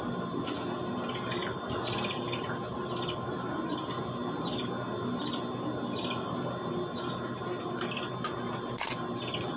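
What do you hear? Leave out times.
Steady high-pitched trill of insects.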